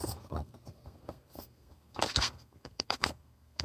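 Light handling noise: a few soft clicks and rustles of cables and the coiled kill-switch lanyard being moved by hand, most of them between two and three and a half seconds in.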